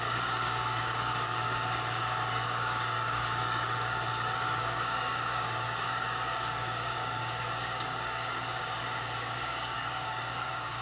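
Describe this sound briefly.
Massey Ferguson 4275 tractor's four-cylinder diesel engine running under load as it pulls a disc harrow through the soil. A steady drone that grows fainter as the tractor moves away.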